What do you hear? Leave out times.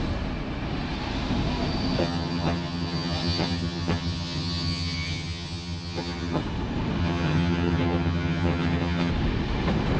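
Passenger train running, heard from the open door of a moving coach: a steady rumble of wheels on rail with clicks over the joints.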